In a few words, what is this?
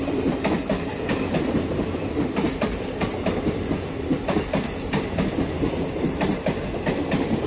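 passenger train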